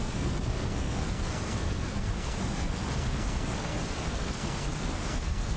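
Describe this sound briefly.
Heavy rain pouring steadily onto a roof.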